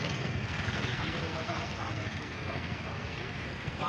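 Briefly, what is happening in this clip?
A man speaking into reporters' microphones over a steady din of street traffic.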